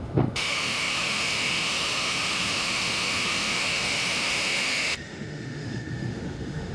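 A single knock, then the loud steady hissing roar of a MiG-31's jet engines that starts and stops abruptly. After that comes a quieter engine whine with thin, steady high tones as the MiG-31 taxis.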